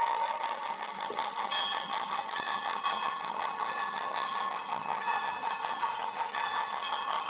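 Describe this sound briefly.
Sound-equipped HO-scale model steam locomotive running, with a steady rapid chuff from its sound decoder.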